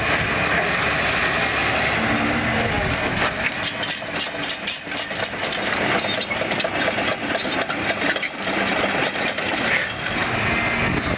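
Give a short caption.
Caterpillar 320D2 hydraulic excavator working: its diesel engine runs under load with a steady note that shifts in pitch a few times. The bucket scrapes through crushed rock and gravel, with rattling and clanking from the machine.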